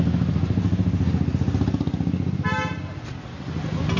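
Motorcycle engine running close by with a fast, even low throb, and a short vehicle horn toot about two and a half seconds in.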